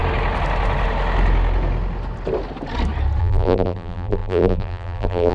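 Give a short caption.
A Belarus MTS-50 tractor's diesel engine runs steadily while it clears snow.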